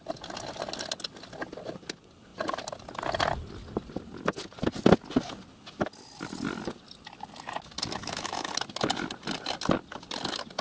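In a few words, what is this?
metal parts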